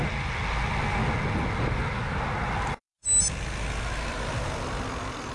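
Wind buffeting the microphone of a camera mounted on a moving road bike, a steady rumble, with the sound cutting out for a moment about three seconds in at an edit.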